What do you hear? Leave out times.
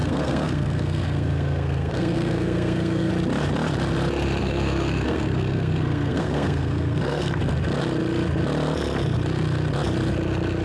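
Yamaha Raptor 700R sport ATV's single-cylinder four-stroke engine running at riding speed, its pitch rising and easing with the throttle.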